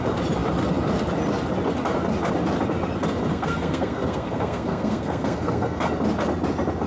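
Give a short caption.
An Amtrak passenger train's coaches roll past and away, their wheels clicking over the rail joints. The sound fades gradually as the last car goes by.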